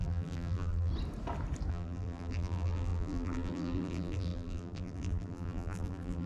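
Two kittens chewing and smacking as they eat wet food from a foil tray, with many small irregular clicks, over a steady low background rumble.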